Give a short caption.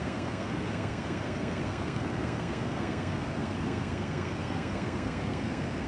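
Mountain creek rushing over rocks: a steady rush of running water, mixed with wind on the microphone.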